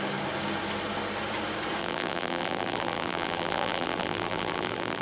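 Scania OmniCity double-decker bus in motion, heard from inside the passenger deck: a steady diesel engine hum with road and body noise. The engine note shifts about four seconds in.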